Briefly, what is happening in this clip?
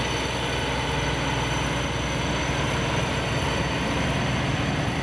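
Class 225 diesel locomotive pulling away with a train of loaded car-carrier wagons.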